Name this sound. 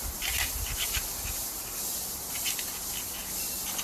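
metal parts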